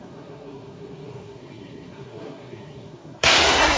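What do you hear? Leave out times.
A low steady rumble.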